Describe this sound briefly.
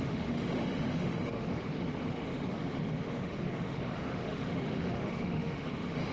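Freight train of bogie tank wagons passing close by on the rails: a steady, loud rumble of wheels and wagons with no letup.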